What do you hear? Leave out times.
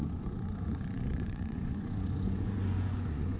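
Wind rushing over a GoPro action camera's microphone while riding along a road.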